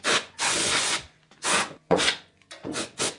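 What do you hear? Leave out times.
Rubbing strokes across the metal floor of an empty desktop PC case as it is cleaned of dust.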